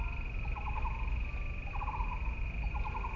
Frogs sound, Insects sound, Birdsong, Dogs barking, Traffic Sound